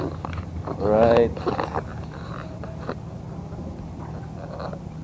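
Steady low machinery hum of the ferry Reina Olympia, with voices talking over it, loudest about a second in.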